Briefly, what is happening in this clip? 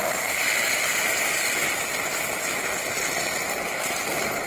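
Meat frying in a thin frying pan held over a wood fire: a steady sizzle with crackling from the burning wood and a few sharper pops.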